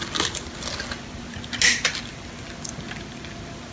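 Crock pot glass lid being lifted off, with a few faint rattles, then a single sharp clack near the middle.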